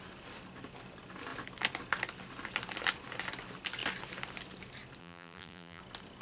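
Fried uni rice crackers being crunched and chewed, as scattered sharp crunches that come thickest in the middle, with a plastic snack bag crinkling as it is handled.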